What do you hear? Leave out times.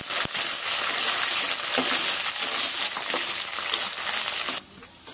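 Eggplant pieces sizzling in hot oil in a metal kadhai while a spatula stirs and scrapes them.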